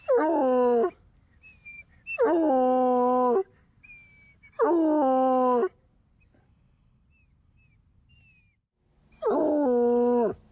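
Bluetick coonhound baying: four loud howls about a second long each, every one sliding down in pitch at the start and then held steady, with a longer pause before the last.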